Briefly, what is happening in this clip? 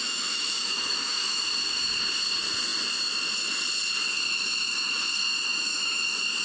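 Northrop Grumman X-47B's Pratt & Whitney F100 turbofan running as the drone taxis: a steady, loud jet whine, a hiss with several high whistling tones held level throughout.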